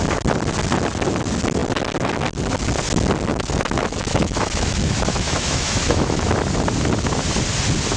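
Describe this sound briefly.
Hurricane Sandy's high winds gusting and buffeting the microphone with a loud, rumbling rush, over the hiss of heavy rain.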